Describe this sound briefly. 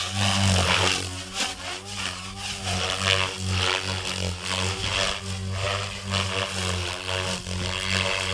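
Goblin RAW 500 electric RC helicopter flying 3D aerobatics: the main rotor blades whoosh and chop and the electric motor whines, the pitch and loudness surging and dropping with each manoeuvre.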